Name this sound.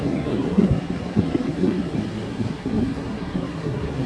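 thunder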